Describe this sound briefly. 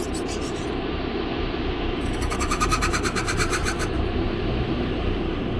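Night ambience.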